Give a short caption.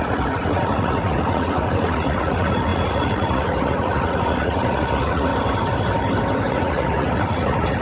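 EMD F40PH diesel-electric locomotives, each with a 16-cylinder two-stroke EMD 645 engine, idling close by with a loud, steady drone.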